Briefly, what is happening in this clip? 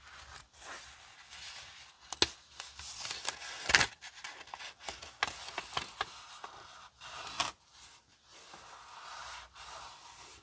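Sheets of decorative scrapbook paper handled by hand on a journal page: rubbed and smoothed flat, slid and rustled.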